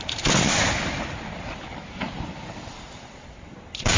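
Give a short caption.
Aerial firework shells bursting one after another in an irregular barrage of sharp bangs, each trailing off in a low echo.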